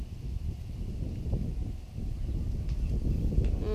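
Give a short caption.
A hand digger scraping and chopping into wood-chip mulch and sandy soil, with crunching and rustling of the chips, in uneven bursts.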